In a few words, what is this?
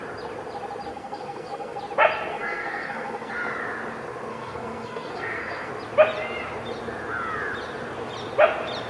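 crow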